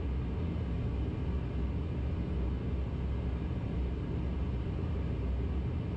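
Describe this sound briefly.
Cabin noise inside a Dash 8-400: its two Pratt & Whitney Canada PW150A turboprops and propellers run with a steady drone, a stack of steady humming tones over it, unchanging in pitch and loudness.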